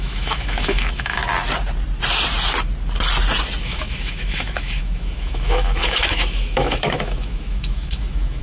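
Clear plastic blister packaging being handled and pulled open, rustling and crackling in two bursts, with a few sharp clicks near the end.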